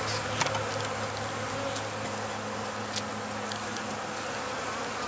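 Honey bees buzzing on a frame of comb held close, a steady hum.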